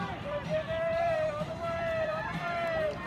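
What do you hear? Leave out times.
A high-pitched voice shouting in a long, drawn-out call over crowd noise, typical of a spectator cheering on runners as they finish.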